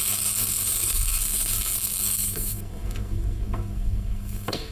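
Hot soldering iron tip sizzling for nearly three seconds, then a few light clicks, the sharpest near the end.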